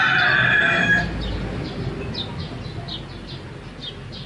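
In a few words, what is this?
rooster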